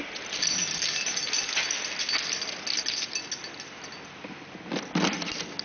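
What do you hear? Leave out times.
A bunch of keys jangling while a key is put into the elevator's key-operated landing call switch.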